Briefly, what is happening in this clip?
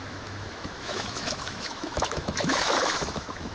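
A hooked smallmouth bass thrashing and splashing at the surface beside a kayak, in about five bursts of splashing.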